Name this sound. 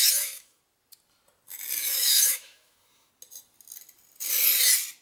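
whetstone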